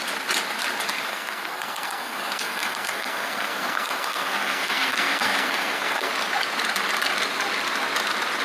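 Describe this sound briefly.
HO scale model train running on sectional track: a steady whir from the locomotive motors and wheels.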